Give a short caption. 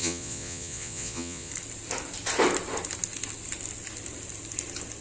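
Appe batter dumplings sizzling steadily in an oiled appe pan over a medium gas flame. A fork clicks and scrapes against the pan as the dumplings are turned over in their cups.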